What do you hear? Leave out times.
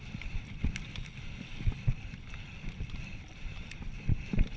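Mountain bike ridden fast over a rough dirt trail: a steady low rumble with frequent sharp knocks and rattles as the wheels hit bumps.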